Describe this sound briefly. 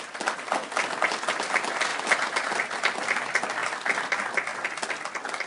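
Audience applauding.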